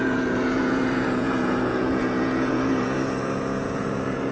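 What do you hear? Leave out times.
Engine of a Zero warbird in flight, a steady drone.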